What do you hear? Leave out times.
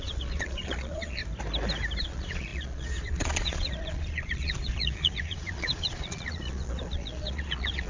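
Chicks peeping.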